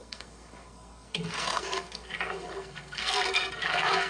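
A long metal slotted spoon stirring reused fish-frying grease in a cast-iron Dutch oven, scraping against the pot and sloshing the oil. It starts suddenly about a second in and goes on unevenly.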